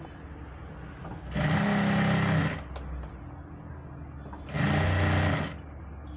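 Sewing machine running in three short bursts of about a second each, stopping between them, as it stitches the seam of a kameez collar.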